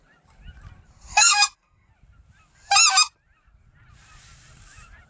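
Geese honking: two loud, high, nasal calls about a second and a half apart.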